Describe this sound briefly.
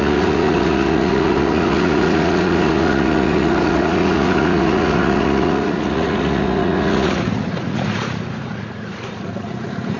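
Small outboard motor on a tender running at a steady speed.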